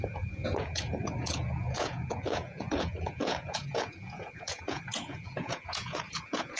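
Close-miked mouth sounds of a person chewing a mouthful of fried rice: wet lip smacks and tongue clicks, irregular, about two or three a second, over a faint steady background hum.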